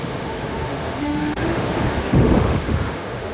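Steady rushing wind noise on a phone microphone, with a louder low gust about two and a half seconds in, over the murmur of a crowd.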